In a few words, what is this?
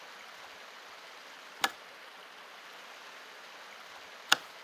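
electrical hum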